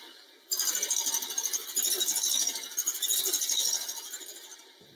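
Electric hand mixer beating very cold heavy cream in a freezer-chilled steel bowl. It is heard as a thin hiss with a fast, even rattle that starts under a second in and fades out near the end. The cream is just starting to thicken.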